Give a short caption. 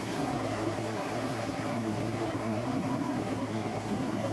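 V6 outboard motor driving a ski boat at a steady cruising speed, a constant drone with the rush of water from the wake.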